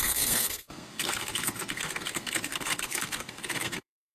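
A pen scratching, which stops under a second in, followed by fast computer-keyboard typing: a dense run of clicks for about three seconds that stops abruptly.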